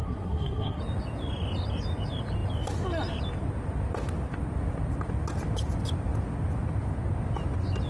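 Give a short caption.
Tennis rally on a hard court.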